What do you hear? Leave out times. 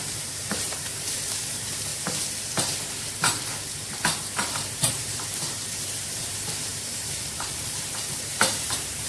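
Chopped onions sizzling in a frying pan as they fry toward golden.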